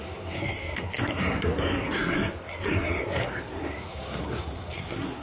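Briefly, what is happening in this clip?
A group of wild hogs giving short grunts and a few brief squeals.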